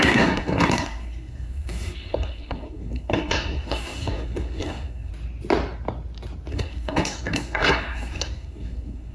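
Small interlocking plastic building pieces being handled and pressed together on a wooden floor: scattered light clicks and taps, with a louder rustling sound just after the start.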